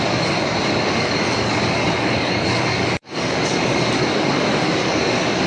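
Steady, even background rumble with a low hum, like ventilation or traffic noise, broken by a brief drop-out at an edit just past halfway.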